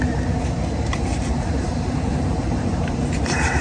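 Steady low rumble with a faint steady hum from running rooftop air-conditioning equipment, with a faint click about a second in.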